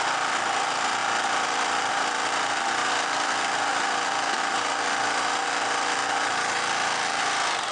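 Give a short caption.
Electric sewing machine running steadily while stitching a belt strip onto a sequined blouse back.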